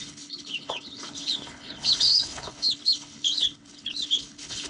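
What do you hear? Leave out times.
Five 33-day-old chicks peeping continuously: many short, high cheeps overlapping one another.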